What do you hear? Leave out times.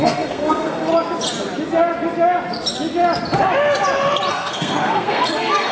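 Basketball bouncing on a hardwood gym floor during play, with players' and spectators' shouts, all echoing in a large gymnasium.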